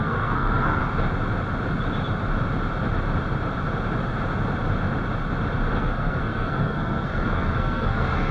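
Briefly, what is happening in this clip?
Motorcycle riding at road speed, heard from the bike: a steady engine and wind rumble.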